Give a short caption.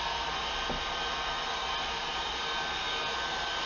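Handheld electric heat gun running steadily, its fan blowing hot air onto a wall with a faint steady whine on top. A few light knocks sound now and then.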